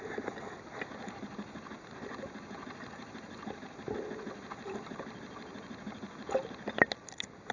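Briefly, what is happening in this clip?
Muffled underwater sound as picked up by a submerged camera: an uneven water rush and gurgle.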